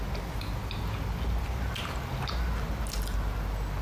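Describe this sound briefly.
A person biting into and chewing soft chickpea bread with cream cheese: small wet mouth clicks and smacks scattered through, over a steady low hum.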